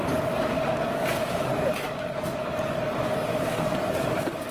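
Loud, steady mechanical drone with a constant hum running through it.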